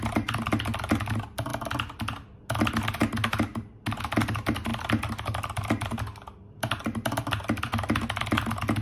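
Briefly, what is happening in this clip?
Fast typing on a mechanical keyboard with Zeal Clickiez clicky switches, an NK65 Entry Edition with its silicone dampening removed, fitted with KAT-profile keycaps: a dense run of sharp clicks with brief breaks between bursts.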